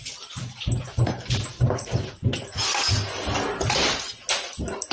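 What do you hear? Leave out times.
Wire whisk beating flour in a stainless steel bowl, quick repeated strokes clinking and scraping against the metal, among other clatters of kitchen handling.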